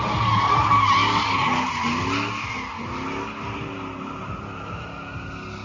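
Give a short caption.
Pickup truck doing a burnout: its tyres squeal continuously while the engine revs up and down.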